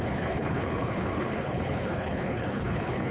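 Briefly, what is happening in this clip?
A Hokuriku Shinkansen W7 series train running into the station.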